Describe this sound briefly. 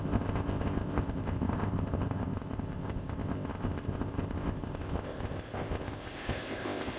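Running noise of a green-liveried Chinese passenger train heard from an open window: wheels rumbling on the rails.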